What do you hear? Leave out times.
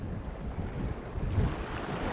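Small waves washing against the rocks at the water's edge, with wind buffeting the microphone.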